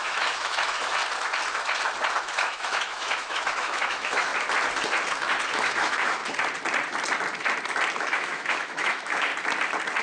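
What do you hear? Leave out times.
Audience applauding.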